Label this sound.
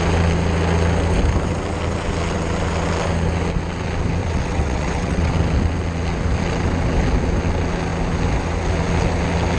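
helicopter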